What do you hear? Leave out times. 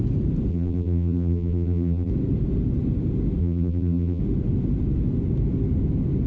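Airliner cabin noise: a steady, loud low rumble of the engines and rushing air heard from inside the passenger cabin on approach to landing.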